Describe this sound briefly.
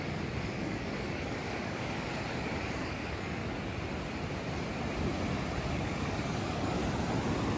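Mediterranean surf washing up a sandy beach.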